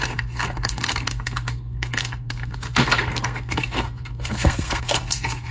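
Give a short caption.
Cardboard microphone packaging being handled and opened by hand: sharp taps and clicks of fingers on the box.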